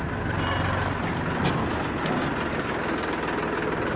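Backhoe loader's diesel engine running steadily, with a couple of short clicks about halfway through.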